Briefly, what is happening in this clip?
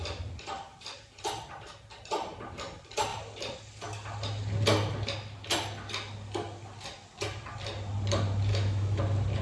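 Engine hoist and its chain being worked to lift a V8 engine.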